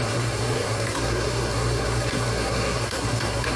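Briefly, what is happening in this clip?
Scattered light clicks and ticks from a trimmer pot being adjusted inside a B&K 3010 function generator, over a steady low hum.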